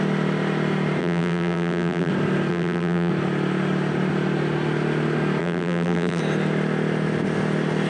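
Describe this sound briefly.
Small motorbike engine running steadily under way, a constant drone.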